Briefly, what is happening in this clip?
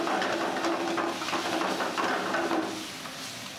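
Metal ladle stirring and scraping chicken in thick masala in a steel kadai on the gas flame, in bursts of quick strokes, with the masala sizzling as it fries.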